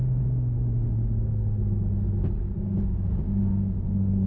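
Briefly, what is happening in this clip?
Nissan Juke engine under hard acceleration on a race track.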